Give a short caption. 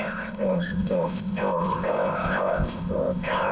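Rabbit-hunting dogs giving tongue on a rabbit's trail.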